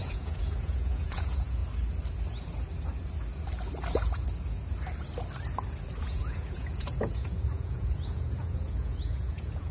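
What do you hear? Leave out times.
Light trickling and splashing of pond water, with a few sharp knocks and clicks from handling fishing tackle while a small fish is landed, over a low steady rumble.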